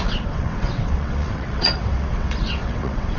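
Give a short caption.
A few separate metal clinks and knocks from a wrench working a seized blade bolt on a lawn-tractor mower deck.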